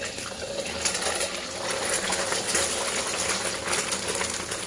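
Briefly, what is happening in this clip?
An egg frying in a pool of hot oil in a wok, sizzling and crackling with a dense spatter of pops.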